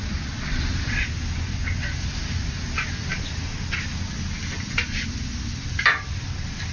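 Chopped meat sizzling on a street-stall taco griddle, with scattered short scrapes and taps of a metal spatula on the steel, over a steady low rumble.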